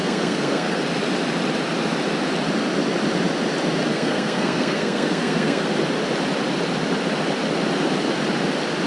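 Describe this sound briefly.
River riffles and rapids rushing over rocks, a loud steady water noise.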